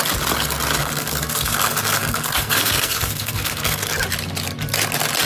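Crinkly plastic wrapper crackling and rustling as it is pulled and cut off a toy egg, with a steady low hum underneath.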